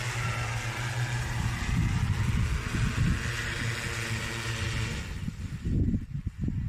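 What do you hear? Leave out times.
Crop-spraying drone's fogger unit and propellers running together as one loud, steady low hum.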